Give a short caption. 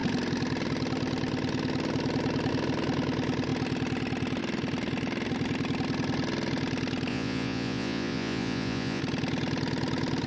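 Prototype Hybrid Rotary Engine, a crankless opposed-piston engine with a rotary valve, running steadily with a fast, even firing beat.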